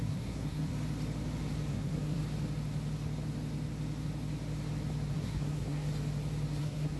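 Wake boat's engine running steadily under way, a loud, even drone, with the churning wake behind the boat.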